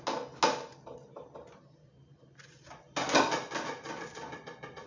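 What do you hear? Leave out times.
Kitchen knife cutting and handling fruit over a plastic tub: a few short knocks.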